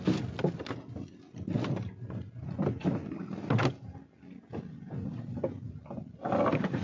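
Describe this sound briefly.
Irregular knocks and clicks of fishing tackle being handled in a small wooden boat.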